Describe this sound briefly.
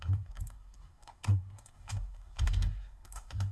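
Computer keyboard typing in irregular flurries of keystrokes with short pauses between them, each flurry carrying a dull low thud.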